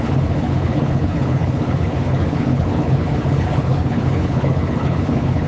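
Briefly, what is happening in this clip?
Steady low hum of a ship's engine heard from on board, a drone of several even low tones that does not change.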